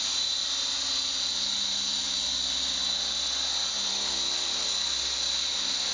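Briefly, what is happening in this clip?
The brushless motor and rotor of a Skyartec Wasp X3V flybarless electric RC helicopter whining.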